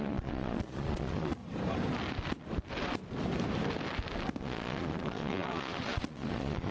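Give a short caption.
Aerial fireworks display: shells bursting in a dense, near-continuous barrage of bangs, many close together, with no pause.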